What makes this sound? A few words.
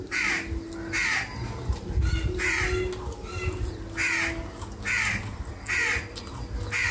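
crow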